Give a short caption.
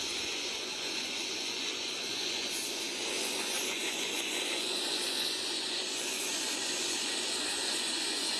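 Passenger train coaches rolling past at close range: a steady rushing roar with a high hiss and faint whine over it, and occasional low thuds.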